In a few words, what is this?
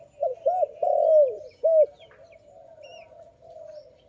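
dove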